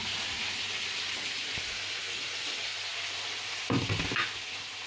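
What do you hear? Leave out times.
Steady sizzle of hot food.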